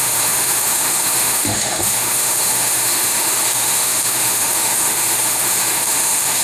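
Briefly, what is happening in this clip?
Water spraying and splashing onto an avionics display screen, a steady hiss.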